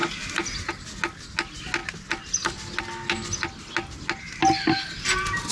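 A wooden churning stick working in a clay pot of milk, knocking rhythmically at about three wooden clicks a second. A louder knock comes near four and a half seconds in.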